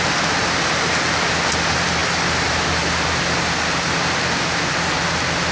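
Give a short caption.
Steady rain falling on pavement and ground.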